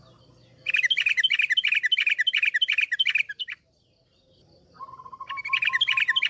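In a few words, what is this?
bulbul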